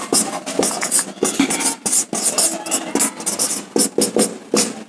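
Handwriting: a run of short, scratchy writing strokes with brief pauses between them, as an answer is written out.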